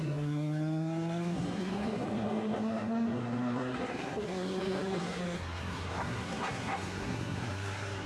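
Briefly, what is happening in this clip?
Modified cars accelerating away one after another, their engines revving up through the gears.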